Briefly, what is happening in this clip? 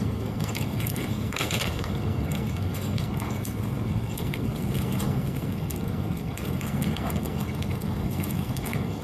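Budgies cracking millet seeds with their beaks.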